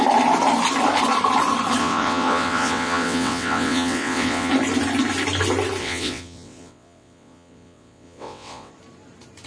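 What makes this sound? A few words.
pouring water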